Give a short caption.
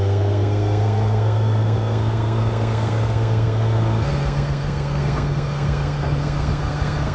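BMW K1100LT's inline four-cylinder engine running.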